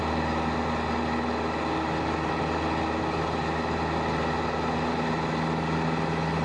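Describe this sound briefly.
Single-engine piston propeller aircraft running at takeoff power, heard from inside the cabin: a loud, steady engine and propeller drone.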